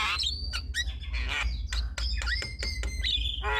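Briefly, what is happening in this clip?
A pair of Javan mynas, male and female, calling back and forth in duet: a rapid, varied run of whistles, chattering, harsh squawks and clicking notes.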